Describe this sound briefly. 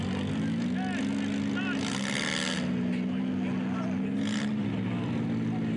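Engines of several modified front-wheel-drive race cars running around a dirt track.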